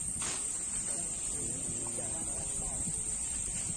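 A steady, high-pitched drone of insects in the surrounding forest, with indistinct voices talking quietly in the middle and a sharp click about half a second in.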